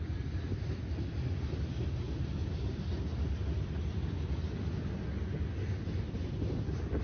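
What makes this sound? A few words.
train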